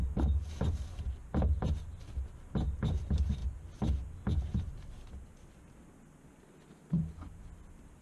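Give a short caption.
A 29er mountain bike wheel with a new Schwalbe Tacky Chan tubeless tyre being worked on a wooden workbench to seat the tyre beads on the rim.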